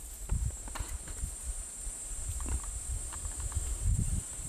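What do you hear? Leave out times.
Insects droning steadily in an even, high-pitched drone.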